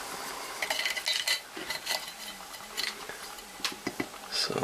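Metal parts clinking on a workbench as a gasket is laid over a port of a cast-iron exhaust manifold. A cluster of sharp clinks comes about a second in, followed by a few lighter, scattered taps and a duller knock near the end.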